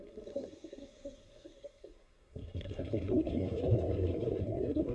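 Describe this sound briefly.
Scuba diver breathing through a regulator, heard underwater.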